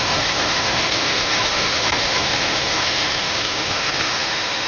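Cordless electric ratchet running steadily under light load, spinning the 18 mm upper camber arm bolt out of the rear knuckle. It stops abruptly near the end.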